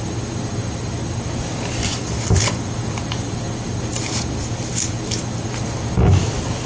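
Paper slips being handled and unfolded, faint and crackly, with a short knock about two seconds in and a louder thump near the end, over a low steady hum.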